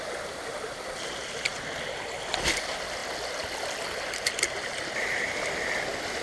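Creek water running steadily over a shallow riffle. A few light clicks stand out over it, the loudest a short knock about two and a half seconds in.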